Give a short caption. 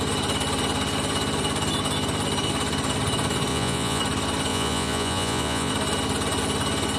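Engine running steadily at one constant speed with a fast, even chugging pulse.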